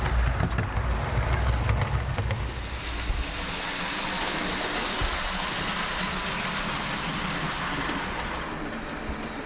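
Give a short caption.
Old Hornby OO-gauge HST model train running round a layout: the power car's motor whirring and the wheels rumbling over the track in a steady run.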